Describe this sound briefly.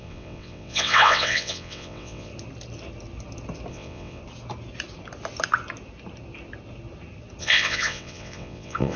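Heavy whipping cream being poured from a carton into a plastic measuring cup and tipped into a slow cooker: a few short pours and splashes.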